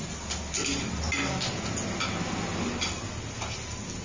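A few scattered light clicks and taps, about seven in four seconds and the sharpest about a second in, over a low steady hum.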